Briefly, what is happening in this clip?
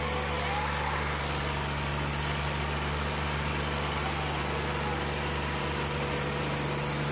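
Diesel tractor engine running steadily at a constant pitch, loud and close.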